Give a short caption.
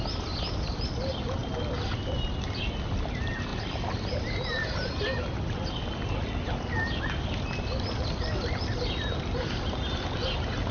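Birds chirping and singing, short repeated trills and calls throughout, over a steady low background hiss.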